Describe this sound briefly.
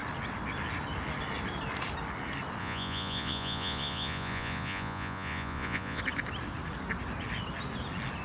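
Lakeside ambience: a steady rushing background with birds calling over it, including a few short, rapid trills of repeated high notes scattered through.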